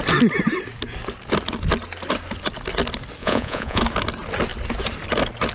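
Running footsteps crunching over dry ground strewn with pine needles and twigs, an irregular beat of about two to three steps a second.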